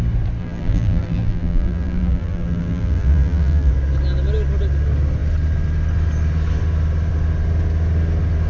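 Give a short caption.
Tata Sumo's engine and road noise heard from inside the cabin on a rough dirt mountain road: a steady low drone.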